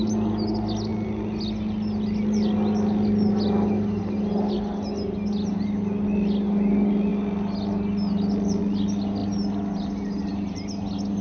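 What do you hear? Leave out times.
Light propeller aircraft flying overhead.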